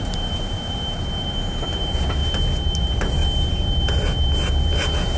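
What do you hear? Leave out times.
A single steady high-pitched tone, like a pure sine tone, held at one pitch without change, over a low rumble.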